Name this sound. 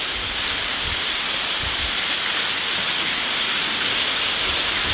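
falling water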